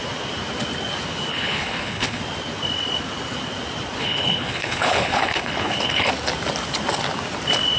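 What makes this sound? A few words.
footsteps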